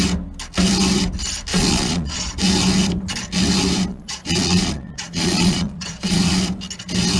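A round file rasping across the cutter teeth of a McCulloch chainsaw chain, sharpening it by hand. The strokes come in a steady rhythm of about one a second.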